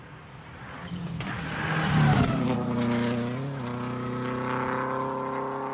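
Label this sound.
rally car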